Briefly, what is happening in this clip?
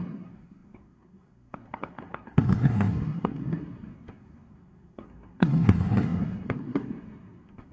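Fireworks display, aerial shells bursting.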